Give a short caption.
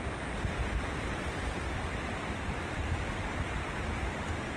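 Steady rush of a shallow, fast river running over gravel bars.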